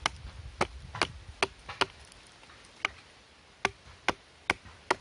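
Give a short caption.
A machete chopping through a bamboo stalk.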